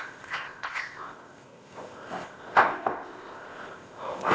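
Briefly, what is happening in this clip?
Scattered light metal clinks and scraping as cutting lines are marked out on steel channel lying on a steel welding table. A few clinks are sharper and ring briefly.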